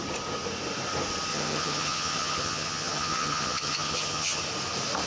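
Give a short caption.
A machine running with a steady hiss and a constant high whine, with a few light clicks and knocks over it.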